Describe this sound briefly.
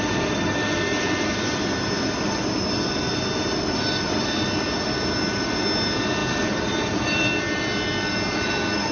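Holztek Ht-R1M CNC nesting router cutting a fibreboard sheet, its spindle set to 18,000 rpm, giving a steady whine with several high tones over a rushing noise.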